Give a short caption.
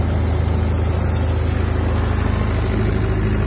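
Mahindra 475 diesel tractor engine running steadily under load while it drives a paddy thresher, a deep hum mixed with the thresher's constant whirring noise.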